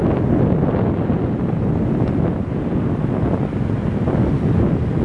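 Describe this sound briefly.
Wind buffeting the microphone: a steady, low rumbling rush that rises and falls with the gusts.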